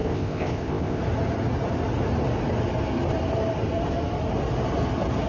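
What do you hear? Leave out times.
JR East E233-series electric train pulling out and accelerating past.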